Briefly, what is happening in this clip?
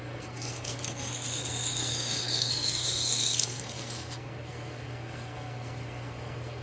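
D2 steel knife blade, held at a fixed angle in a clamp-on blade guide, stroked across a bench sharpening stone.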